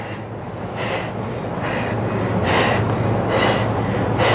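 A woman breathing hard from exertion: sharp, rhythmic exhales a little under once a second, getting louder as they go.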